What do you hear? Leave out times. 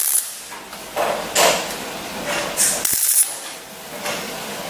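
MIG welder tack-welding a steel sheet repair panel.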